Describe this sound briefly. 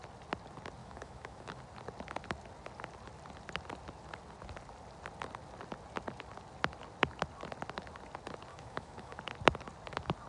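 Rain falling, its drops ticking sharply and irregularly on a nearby surface over a faint steady hiss.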